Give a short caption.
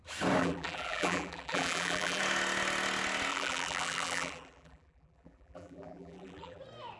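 Cordless drill driving a screw through a wall panel into a wooden stud: two short bursts.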